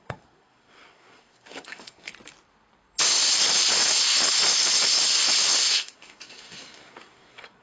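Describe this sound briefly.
Spray hissing into a Briggs & Stratton 5 HP carburetor body during cleaning: two short bursts.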